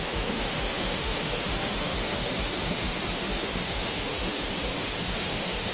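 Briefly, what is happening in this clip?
Steady rush of Dry Falls, a heavy-flowing waterfall on the Cullasaja River, pouring onto the rocks below.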